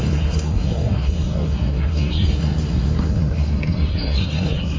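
Outdoor background: a steady low rumble with faint bird chirps, and a few light clicks from the seal housing being handled.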